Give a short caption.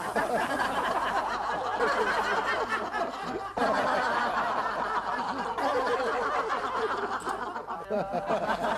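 A live audience laughing, mixed chuckles and snickers from many people.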